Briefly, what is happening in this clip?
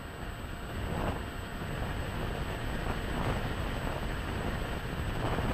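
Wind rushing over the microphone of a camera riding on a HawkSky electric RC plane in flight, together with the plane's motor and propeller. The noise swells and eases as the plane banks and turns.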